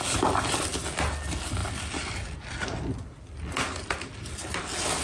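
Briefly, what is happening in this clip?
Hands squeezing and kneading soaked, mushy soap and a soapy sponge in a tub of soapy water: wet squelching, squishing and sloshing.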